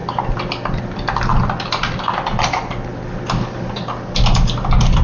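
Typing on a computer keyboard: quick, irregular keystrokes that come faster and louder near the end.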